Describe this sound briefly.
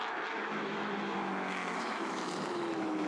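Several small race trucks running laps on an oval, their engines overlapping as each one's pitch rises and falls with acceleration and lifting. The sound swells louder as trucks pass close, several times.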